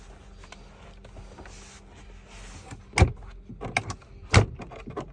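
Truck cab's fridge drawer being pushed shut and latched: two sharp clunks, about three and four and a half seconds in, with lighter clicks between them.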